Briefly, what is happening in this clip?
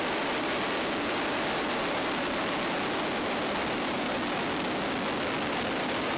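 Long March 2C rocket's hypergolic first-stage engines firing at liftoff.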